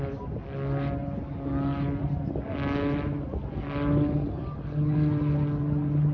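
Single-engine propeller aerobatic plane flying overhead, its engine drone shifting in pitch as it maneuvers, with repeated swells in the propeller noise and a louder stretch in the last couple of seconds.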